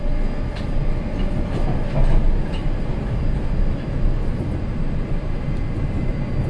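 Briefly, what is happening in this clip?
Nagoya Municipal Subway 3000 series electric train running, heard from on board: a steady rumble of wheels on rail.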